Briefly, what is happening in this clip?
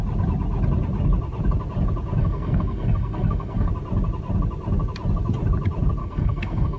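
Audi A3 2.0 TDI (BKD) four-cylinder turbodiesel started from cold.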